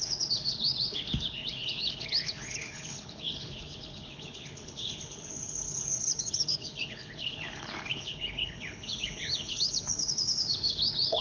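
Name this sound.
bird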